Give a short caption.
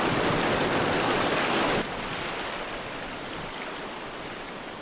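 Surf washing onto a beach: a steady hiss of small waves.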